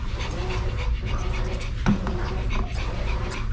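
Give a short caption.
Pomeranian panting in a steady rhythm, mixed with the short snips of straight steel grooming shears cutting its coat, over a steady low hum.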